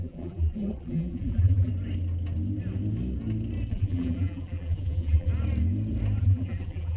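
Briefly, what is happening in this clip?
Honda Civic demo-cross car's small four-cylinder engine heard from inside its stripped cabin, running with a steady low drone and revving up and back down several times as the car moves off.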